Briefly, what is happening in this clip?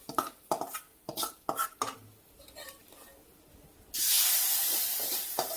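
A metal spoon scraping and clinking against a metal pan and pot during stirring.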